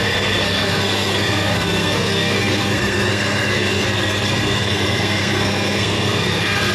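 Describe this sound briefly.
Bosch Maxx 4 WFC 1200 front-loading washing machine on its first spin: the drum motor runs steadily with a hum and a whine.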